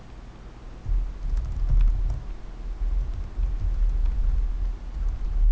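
Computer keyboard typing: scattered light key clicks, over an uneven low rumble.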